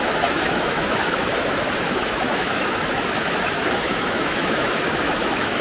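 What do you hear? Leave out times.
Shallow rocky mountain stream rushing over stones in a steady, even wash.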